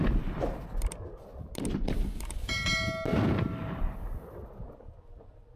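Epic Fireworks 'Victory' 18-shot 500-gram fanned cake firing: several sharp shot reports and bursts, the loudest right at the start and another about three seconds in. Just before that second big report there is a brief bell-like ringing tone.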